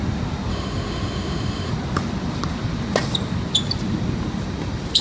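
Tennis ball struck by rackets and bouncing during a doubles rally: a few sharp pops, the loudest about three seconds in and another near the end, over a steady low background hum.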